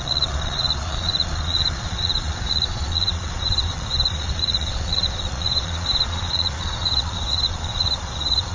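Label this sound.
cricket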